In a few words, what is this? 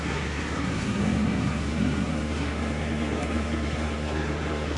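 tractor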